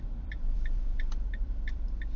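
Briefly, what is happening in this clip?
Car interior driving noise.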